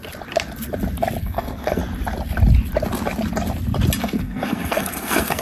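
Belgian Malinois panting and sniffing at the ground in a quick run of soft breaths, with a dull thump about two and a half seconds in.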